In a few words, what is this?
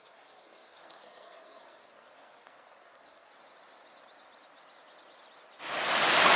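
river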